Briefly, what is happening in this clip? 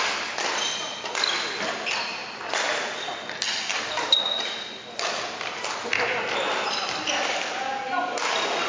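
Badminton rally in a large echoing hall: repeated sharp racket strikes on the shuttlecock and short high squeaks of court shoes on the wooden floor, with voices of other players throughout.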